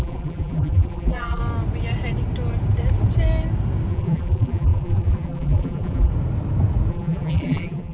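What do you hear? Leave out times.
Road noise inside a moving car's cabin: a steady low rumble of tyres and engine.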